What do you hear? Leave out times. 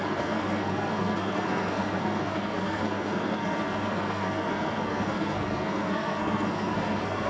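Bench metal lathe running steadily under load, its tool taking a turning cut along a forged steel drag link and curling off chips. The sound is even throughout, a fixed mechanical tone over a steady hiss.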